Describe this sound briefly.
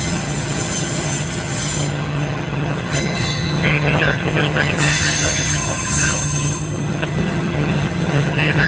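Freight cars rolling past at close range: a steady low rumble of steel wheels on rail, with high-pitched wheel squeal that comes and goes in several tones.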